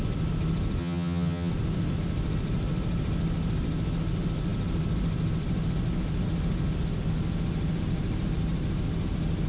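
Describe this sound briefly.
Helicopter in cruising flight heard from inside the cabin: a loud, steady rotor and engine drone with a thin, steady high whine above it.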